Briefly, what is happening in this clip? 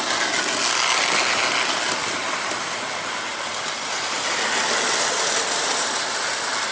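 Prewar American Flyer tinplate O gauge toy train running on three-rail track: a steady mechanical clatter of wheels and gearing that swells louder several times as the train passes near.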